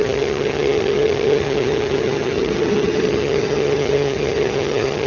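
Steady hum inside an 81-725.1 "Baltiets" metro car standing at a station platform: the car's onboard equipment and ventilation run with one constant mid-pitched tone over an even hiss.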